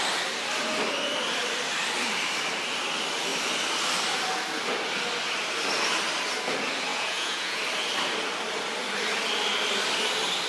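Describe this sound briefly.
Several 1/10-scale electric 4WD short course RC trucks racing on a dirt track: electric motors whining up and down in pitch as they accelerate and brake, over the hiss of tyres on dirt.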